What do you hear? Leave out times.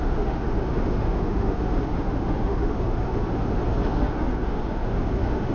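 Motorcycle cruising at a steady speed on an open road: engine running evenly under a loud, steady rush of wind on a helmet-mounted microphone.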